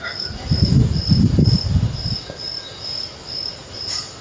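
A cricket chirping steadily, about two high chirps a second. From about half a second to two and a half seconds in there is a muffled low rumble, the loudest sound, as chopped tomatoes are tipped into a steel kadai.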